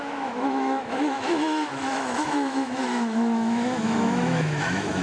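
Small hatchback rally car's engine revving hard at speed, its pitch jumping up and down with throttle and gear changes, then falling as the car passes about four seconds in.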